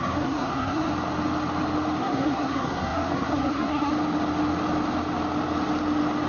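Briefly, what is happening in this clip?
Several diesel tractor engines running together under load as the tractor chain hauls a stuck tractor through deep mud: a steady drone.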